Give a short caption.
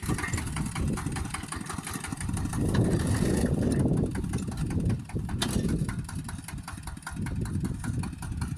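Single-cylinder diesel engine of a Kubota two-wheel walking tractor running with a quick, even beat.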